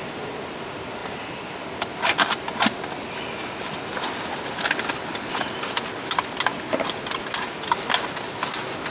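Steady high-pitched insect drone, broken by a scatter of short sharp clicks, the loudest two a little over one and a half seconds in and the rest spread through the second half.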